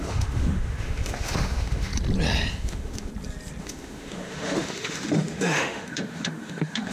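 Water splashing and sloshing as a threadfin salmon is scooped into a landing net beside an aluminium boat, with scattered sharp knocks. The splashing is heaviest in the first few seconds and swells again about five seconds in.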